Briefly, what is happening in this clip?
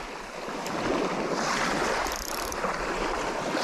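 Small waves washing up a sandy beach.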